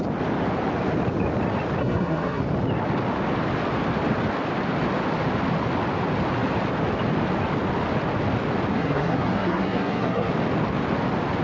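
Steady rushing wind noise on the microphone of a moving motorcycle, with the motorcycle's engine running underneath.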